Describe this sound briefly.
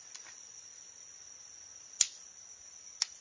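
Dry twigs snapping by hand.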